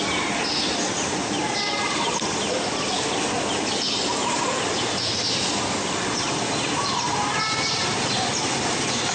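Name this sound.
animal calls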